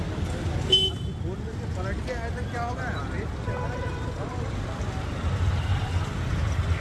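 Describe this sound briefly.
Street ambience.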